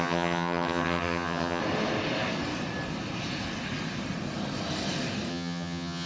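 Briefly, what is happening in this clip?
A light twin-piston aircraft's engines drone low and steady.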